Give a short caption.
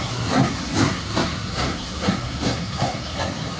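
Steam locomotive passing slowly at close range: a steady hiss of steam with a beat of knocks and clanks from the wheels and motion.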